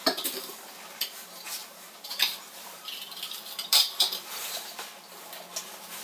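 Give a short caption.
Steel trowel scraping and clicking irregularly: liquid waterproofing membrane being smoothed onto a cement-board shower wall, with the trowel scraped against a bucket while it is reloaded.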